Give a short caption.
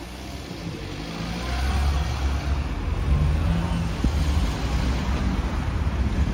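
A small hatchback car driving past close by on the street.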